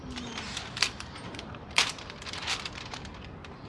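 Brown paper takeaway bag being handled and opened on a table: a string of crisp paper crinkles and rustles, the sharpest about one and two seconds in.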